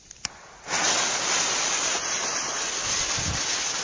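Two short clicks, then about a second in a small spinner firework catches and sprays sparks with a loud, steady hiss.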